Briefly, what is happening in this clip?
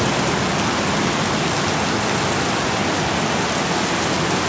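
Steady rain falling on open water.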